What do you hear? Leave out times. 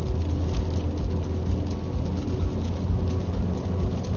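Car driving at steady speed on a rain-wet road, heard inside the cabin: a steady low engine and road drone with tyre noise.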